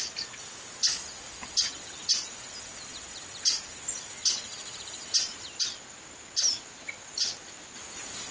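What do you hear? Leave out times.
Female chestnut-capped blackbird calling over and over.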